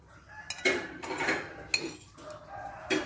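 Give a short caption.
A metal spoon clinking and scraping on a ceramic plate, and a glass tumbler of tea knocking as it is set down on the table: a series of separate sharp clicks.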